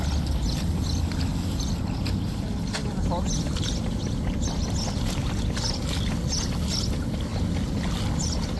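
Rice seedlings being pulled by hand from a flooded nursery bed: short, repeated splashing and rustling of wet stems and water, over a steady low rumble.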